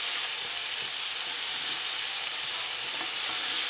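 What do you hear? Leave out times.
Small pasta and chopped onion frying in oil in a soup pot, stirred and scraped with a wooden spoon with light clicks.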